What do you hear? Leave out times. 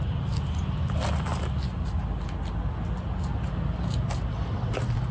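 Lacrosse balls being passed and caught between several players' sticks: scattered, irregular clicks and knocks of ball on stick heads over a steady low rumble.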